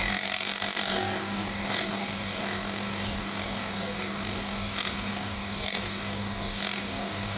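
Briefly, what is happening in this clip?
Magnessage handheld vibrating magnetic massager buzzing with a steady low hum, pressed against a cat's fur.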